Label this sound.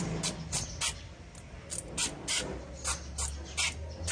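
aerosol can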